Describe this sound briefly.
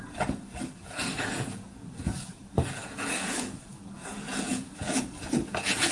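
Silicone spatula folding flour into a whipped egg batter in a glass bowl: repeated, irregular scraping and sweeping strokes against the glass and through the soft batter.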